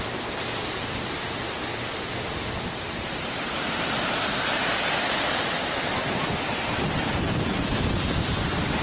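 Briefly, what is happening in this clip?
Surf breaking and washing up a sandy shore, a steady rushing wash of waves, with wind buffeting the microphone.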